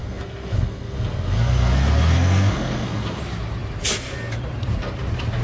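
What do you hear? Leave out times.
Diesel dump truck engine revving hard in three long surges and dropping back between them, as the truck tries to pull its wheels out of mud.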